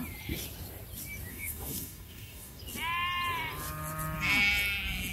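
Sheep bleating: a faint call at the very start, then two drawn-out calls in quick succession from about two and a half seconds in, the second lower and longer.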